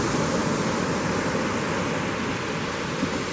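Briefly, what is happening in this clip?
Ocean surf breaking and rushing, with wind buffeting the microphone.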